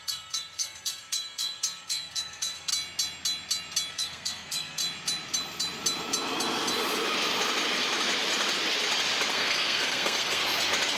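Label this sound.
crossing bell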